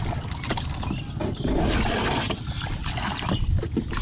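Water lapping and splashing against a small wooden boat, with wind buffeting the microphone and scattered knocks of wood. A louder wash of water comes about two seconds in.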